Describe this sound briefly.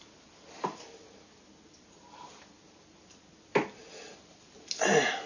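A few sharp separate knocks and clicks from hands working the lathe's stepped spindle pulley and drive belt.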